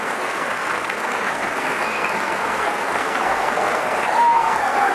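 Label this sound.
crowd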